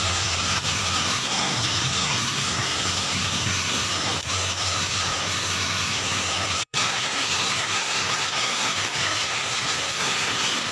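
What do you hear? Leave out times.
Heavy rain falling steadily.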